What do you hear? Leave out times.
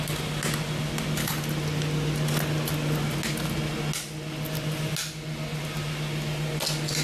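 Scattered sharp plastic clicks and taps as a Toshiba NB200-series netbook keyboard is fitted and pressed into place and the netbook is handled, over a steady low hum.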